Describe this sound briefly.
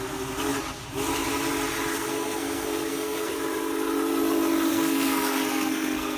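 Union Pacific Big Boy No. 4014 steam locomotive's whistle sounding a chord of several notes.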